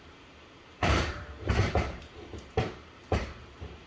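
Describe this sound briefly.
Handling knocks and clatters as an Eastern Wood Outdoors Ultimate One Stick climbing stick is picked up, turned and bumped against a plywood workbench: a scattered string of knocks.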